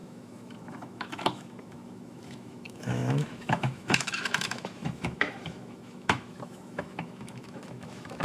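Irregular small plastic clicks and clatter as a bidet seat's plastic water heater tank is handled and set down into the seat's plastic housing, with a busier run of clicks about three and a half to five and a half seconds in.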